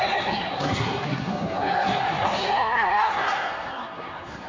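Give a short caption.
A basketball dribbled on a hardwood gym floor in repeated bounces, under voices of spectators and players calling out, all echoing in a gymnasium.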